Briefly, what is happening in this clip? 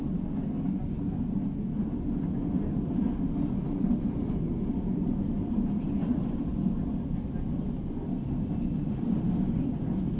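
Steady low rumble of an LRT Line 1 light-rail car running along the line between stations, heard from inside the car.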